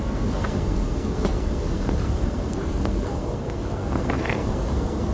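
Steady low outdoor background rumble, with a couple of faint clicks.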